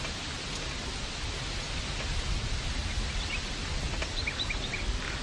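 Outdoor garden ambience: a steady hiss of background noise, with a few short bird chirps in the second half.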